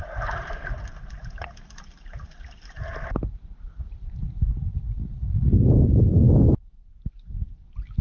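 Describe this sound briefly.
Sea water heard through a camera held underwater: muffled gurgling with a fine crackling of clicks.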